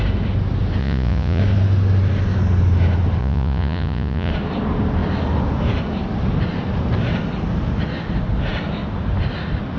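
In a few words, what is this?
footsteps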